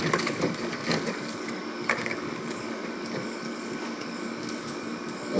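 A springer spaniel puppy's paws and claws scrabbling on a plastic wading pool and tapping on wooden deck boards: a cluster of short scratches and taps at the start, then single taps about two seconds in and near the end.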